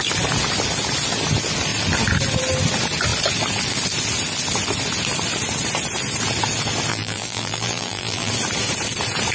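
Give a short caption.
Onion, potato and egg soup simmering in a wide steel pan over a wood fire: a steady bubbling hiss with scattered small pops and clicks.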